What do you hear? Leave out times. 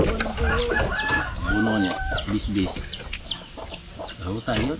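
Chickens clucking on a farm.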